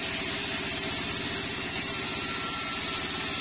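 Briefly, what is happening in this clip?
Sawmill band saw running steadily while ripping sengon wood into rafter stock. The machine drone is constant.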